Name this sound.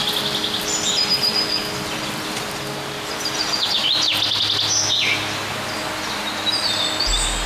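birds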